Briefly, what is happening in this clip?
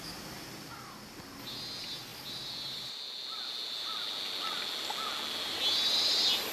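Cicadas calling.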